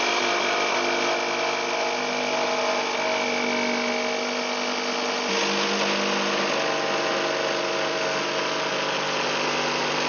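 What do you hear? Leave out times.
Electric jigsaw cutting through a plastic cooler lid.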